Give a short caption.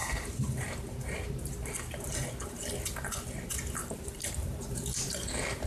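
Pringles Chile con Queso crisps crunching as they are snapped and chewed.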